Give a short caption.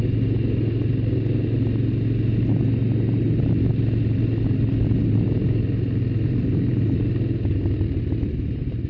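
Honda Recon 250 ATV's single-cylinder four-stroke engine running steadily under throttle at trail speed.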